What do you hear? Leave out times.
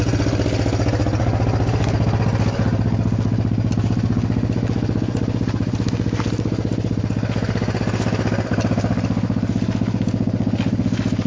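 ATV (quad) engine running at a steady speed, close to the camera.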